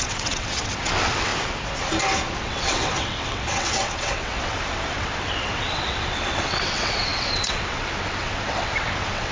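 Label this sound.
handling noise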